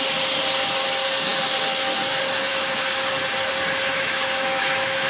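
Waterjet cutter's high-pressure water stream cutting through foam: a loud, steady hiss with a constant whine underneath.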